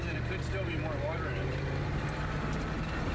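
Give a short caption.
Ford pickup truck engine running steadily, heard from inside the cab.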